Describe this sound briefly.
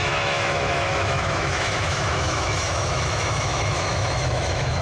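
Jet airliner's engines passing close by.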